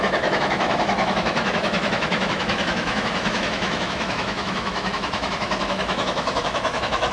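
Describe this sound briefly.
Train running along the track.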